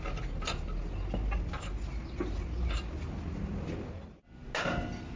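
Light metal clinks and knocks as steering knuckle parts are handled, then, about four seconds in, two loud hammer blows on the truck's steel spindle and brake drum assembly, each ringing briefly.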